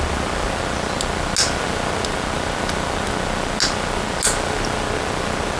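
Sharp plastic clicks from handling a PS2-style thumb joystick module and its removable cap: three distinct clicks, the last two less than a second apart, with a couple of fainter ticks between.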